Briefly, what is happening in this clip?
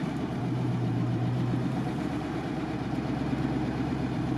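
GAZ-66 truck engine running steadily at low revs.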